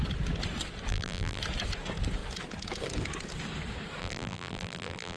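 Footsteps of a person walking two dogs on leads along a grassy path: soft, irregular footfalls with many light, sharp clicks.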